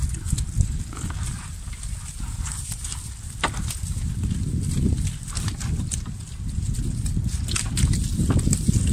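Lambs crowding and eating at a metal feed trough: scattered clicks, knocks and scuffs of hooves and feed, over a steady low rumble.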